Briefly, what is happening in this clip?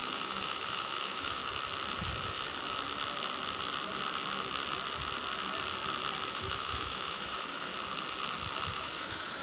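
Pen-style tattoo machine running with a steady high whine as its needle works ink into the skin.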